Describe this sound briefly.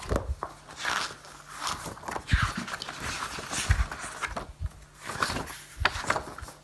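Pages of a thick spiral-bound paper notebook being turned one after another, the paper rustling, with a few soft thumps as the pages settle.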